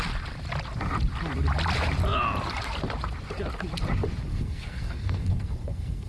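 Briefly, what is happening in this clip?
Water sloshing with small splashes as a hooked redfish thrashes at the surface beside a plastic kayak, with wind noise on the microphone.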